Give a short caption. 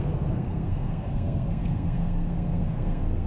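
Steady drone of a Peterbilt rollback tow truck's engine and road noise heard from inside the cab at highway speed.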